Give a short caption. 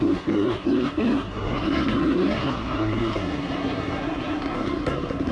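Motorcycle engine being ridden, revving up and falling back again and again through the gears.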